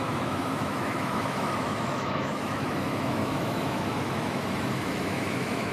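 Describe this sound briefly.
Four-strand PET strapping-band production line running: a loud, steady machine drone with a thin, steady high whine over it.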